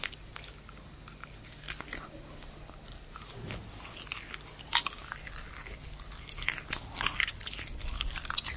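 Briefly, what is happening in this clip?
Close-miked chewing of soft frankfurter sausages (wurstel), with irregular mouth clicks and smacks.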